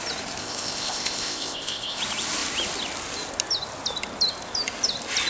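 A small songbird twittering, then giving a run of short, sharp chirps that each drop in pitch, about two a second, over the steady rush of a river.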